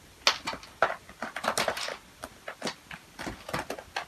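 A kitten's claws hooking into and pulling at a fabric curtain as it climbs, a run of quiet, irregular scratchy clicks, the claws snagging the cloth.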